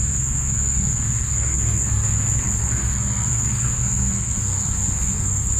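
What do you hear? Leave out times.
Steady, high-pitched insect chorus droning without a break over a low rumble. A few sharp clicks or knocks cut in now and then.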